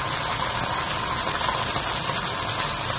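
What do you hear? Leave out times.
Cornflour-coated anchovies deep-frying in hot oil.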